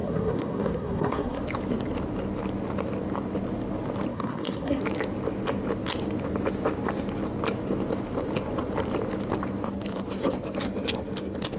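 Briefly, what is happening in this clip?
Close-miked eating of rice and curry by hand.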